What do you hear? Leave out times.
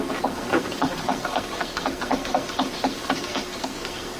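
A small dog digging and scratching at the ground under a board by a drain pipe, after a chipmunk hiding there.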